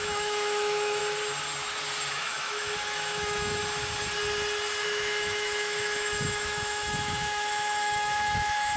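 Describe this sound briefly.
Plunge router running with a steady high whine as it routes the edge of an epoxy-and-wood tabletop. The whine drops in and out as it cuts.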